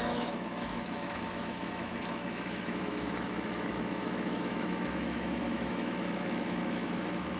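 Rancilio Silvia espresso machine's vibratory pump humming steadily as it pushes water through the boiler and out the open valve, with a hiss of water and steam. Fresh water is run through to cool the boiler back down from steam temperature.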